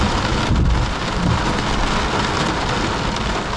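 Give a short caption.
Heavy thunderstorm rain pelting a car's roof and windshield, heard from inside the car.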